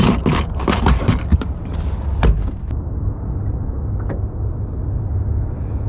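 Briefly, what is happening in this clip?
Clear plastic tackle tray being closed and handled: a quick run of plastic clicks and knocks.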